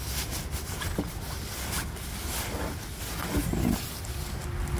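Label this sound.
sleeping pad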